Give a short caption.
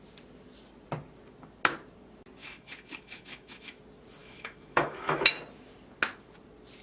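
Clicks and taps of a glass spice jar being shaken over toast to sprinkle crushed red pepper.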